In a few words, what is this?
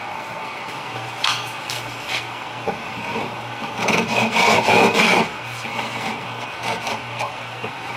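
hand saw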